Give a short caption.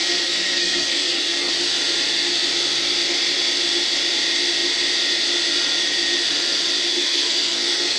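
Small electric motors and plastic gear trains of a homemade egg-moving robot whirring steadily under a constant hiss.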